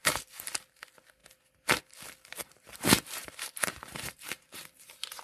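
A handmade paper squishy shaped like a chocolate bar being squeezed: its paper crunches and crackles in a string of sharp crinkles, loudest about three seconds in.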